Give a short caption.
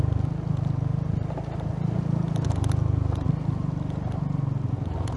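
Honda CB150R motorcycle's single-cylinder engine running while riding, its note swelling and easing, with a few light rattles.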